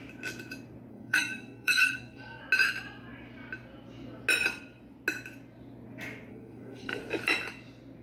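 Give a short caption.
Metal knife and fork clinking and scraping against a plate while cutting cooked chicken breast into pieces: irregular sharp clinks that ring briefly, some in quick clusters.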